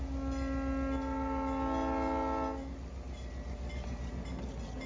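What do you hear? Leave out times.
Approaching diesel locomotive sounding its multi-tone air horn in four blasts, long, long, short, long, the pattern sounded for a grade crossing, over the steady low rumble of its engine.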